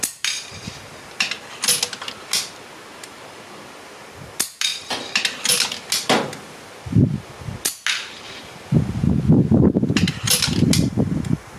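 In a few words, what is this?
air rifle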